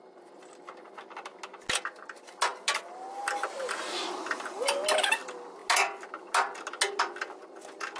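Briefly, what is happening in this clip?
Sharp metallic clicks and clinks of brass air-line fittings and a wrench being worked on an air-suspension valve block.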